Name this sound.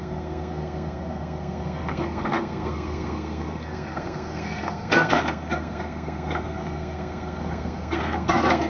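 hydraulic breaker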